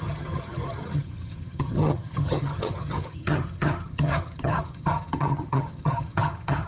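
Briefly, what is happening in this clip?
Eggs and tomato sauce sizzling in a frying pan while a spatula stirs and scrapes through them.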